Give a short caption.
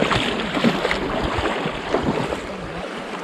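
Sea waves washing on the shore, with wind buffeting the microphone.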